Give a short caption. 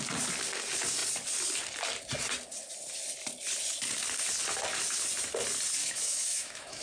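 Blocks of reformed gym chalk being snapped and crushed between the fingers: crunchy cracks and sandy, soft crumbling of the powder, coming in irregular bursts.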